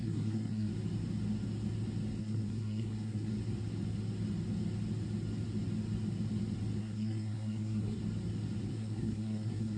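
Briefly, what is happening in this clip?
Steady low drone of an airliner cabin, heard from a window seat with the jet standing on the ground.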